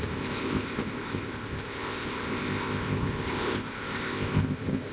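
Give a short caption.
The 18 hp engine of a Wood-Mizer LT30 portable sawmill running steadily, with a regular pulsing in its hum.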